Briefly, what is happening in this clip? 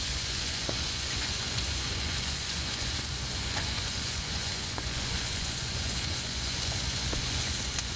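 Sliced meat sizzling on a thick black steel griddle plate, a steady hiss with scattered small pops.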